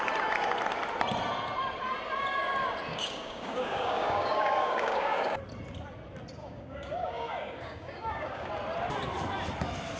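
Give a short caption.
Basketball game sound in a gym: crowd voices and noise with basketballs bouncing on the court, changing abruptly several times as the footage cuts between games.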